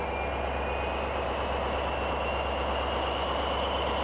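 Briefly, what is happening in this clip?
SNCF BB 67500-series diesel locomotive hauling a train of passenger coaches past at close range.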